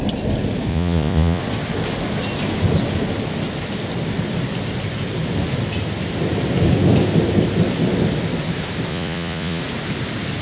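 Heavy rain pouring down in a thunderstorm, with a low rumble of thunder that swells about six and a half seconds in.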